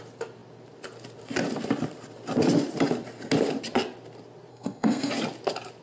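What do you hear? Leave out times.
A kitten pouncing on and pawing at a cardboard shoebox on a tile floor: irregular taps, scratches and short rustles of cardboard.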